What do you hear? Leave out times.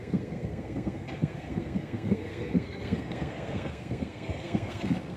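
A Southern multiple-unit passenger train passing close by, its wheels clattering rapidly over rail joints and points, with a thin, high, steady wheel squeal.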